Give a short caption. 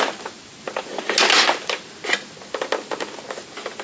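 Power cord being fed by hand into the cable storage in the plastic base of a Moulinex i-Companion XL cooking food processor.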